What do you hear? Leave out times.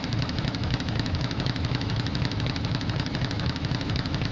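Leather speed bag being punched nonstop, rattling off its rebound board in a rapid, steady, machine-gun-like stream of hits.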